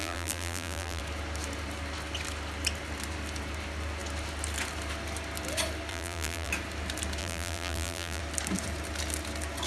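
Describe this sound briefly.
Budgies cracking and husking seed with their beaks: many small irregular clicks and ticks, over a steady low hum.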